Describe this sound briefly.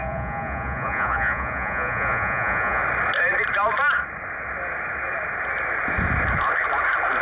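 Xiegu X6100 HF transceiver's speaker playing single-sideband voices and band noise through a narrow receive filter as the tuning knob is turned near 14.183 MHz, the voices warbling in and out of tune.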